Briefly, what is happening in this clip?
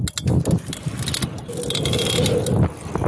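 A mountain bike riding over the rollers of an asphalt pump track.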